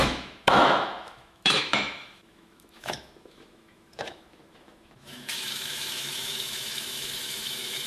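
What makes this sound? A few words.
running water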